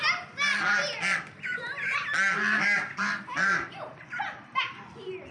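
A flock of domestic geese honking over and over: a quick run of short calls that overlap one another, easing briefly near the end.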